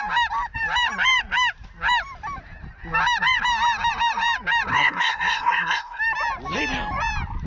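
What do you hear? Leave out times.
Snow geese honking constantly, a dense chorus of many short, high calls overlapping.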